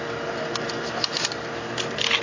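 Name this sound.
plastic cup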